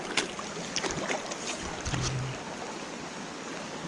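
Steady rush of river water with wind on the microphone, and a few sharp clicks in the first second and a half.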